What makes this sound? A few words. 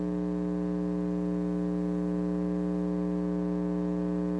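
mains hum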